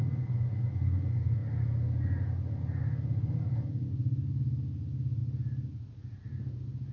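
A steady low rumble with a brief dip about five and a half seconds in.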